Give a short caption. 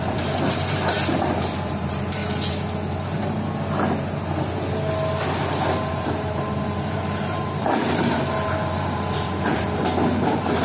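Hitachi Zaxis hydraulic excavator's diesel engine running steadily under load, with a steady hydraulic whine, while its demolition pulverizer crushes concrete.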